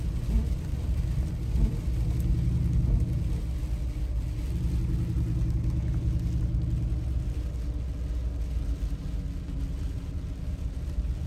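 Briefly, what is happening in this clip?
Mercedes-AMG G63 Brabus V8 engine running as the SUV drives on, heard from inside the cabin as a low drone whose pitch shifts a little with speed. An even hiss of rain and wet road lies over it.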